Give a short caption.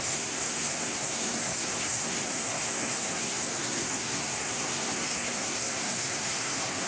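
Heavy rain falling steadily on a street, a constant even hiss.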